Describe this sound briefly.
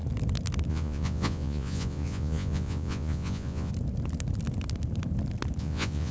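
Wood fire crackling in a fireplace.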